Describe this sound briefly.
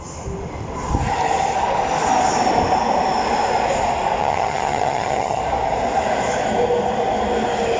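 A JR West 223 series electric train pulling into the platform close by, slowing as it arrives.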